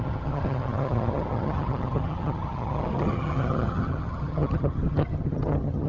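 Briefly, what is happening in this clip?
Heavy wind buffeting the microphone of a fat-tire e-bike moving at speed, with the bike's rolling noise underneath.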